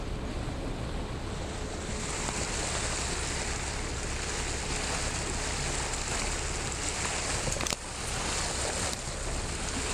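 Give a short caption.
Steady rushing hiss of turbulent water where two tidal currents collide.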